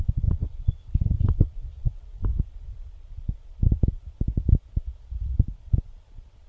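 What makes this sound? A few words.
handling noise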